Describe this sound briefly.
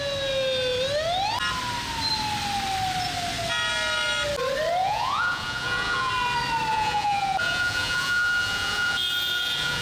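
Emergency vehicle siren wailing over the low rumble of traffic.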